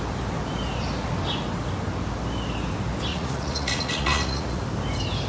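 Small birds chirping: short, high calls and falling whistles about every second, with a brief busier burst of calls about halfway through, over a steady low background rumble.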